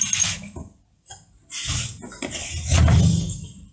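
Cardboard product box being handled and turned over on a padded tabletop: rubbing and scuffing of the cardboard with soft knocks, the loudest knock about three seconds in.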